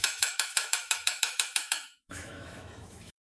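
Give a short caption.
Dry popping-candy granules pouring out of a shaken paper sachet into a bowl.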